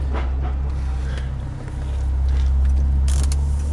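A 2000 Ford Taurus's 3.0-litre 24-valve DOHC V6 idling, heard from inside the cabin as a steady low hum that dips briefly about halfway through. A short hiss comes near the end.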